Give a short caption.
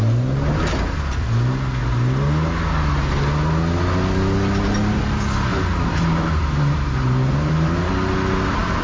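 BMW E36 drift car's engine revving over and over.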